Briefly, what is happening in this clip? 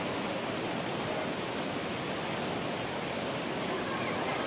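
Steady rushing of water over the rocks of a shallow stream, an even hiss with no breaks.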